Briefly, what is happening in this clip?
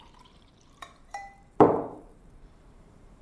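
Tableware sounds of a meal: cutlery clinking and scraping on china plates and glasses. There are a few sharp clinks.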